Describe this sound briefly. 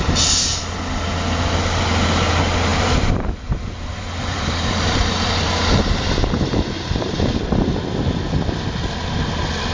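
Caterpillar 140G motor grader's diesel engine running steadily as the grader pushes snow with a V-plow and drives off.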